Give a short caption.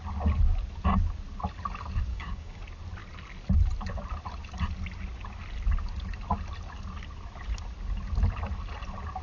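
Kayak paddling: the paddle blades dipping and splashing in the water at an irregular pace, with water trickling off the blades and a few sharp knocks.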